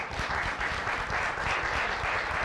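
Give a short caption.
Audience applauding.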